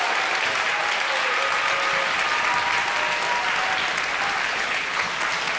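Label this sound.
audience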